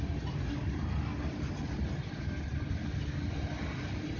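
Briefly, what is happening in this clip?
Freight train of Herzog ballast cars rolling past close by: a steady low rumble of steel wheels on rail, with scattered clicks and clanks throughout.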